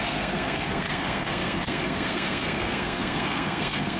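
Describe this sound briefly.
Cloth wiping a chalkboard: a faint, steady scrubbing as the board is erased.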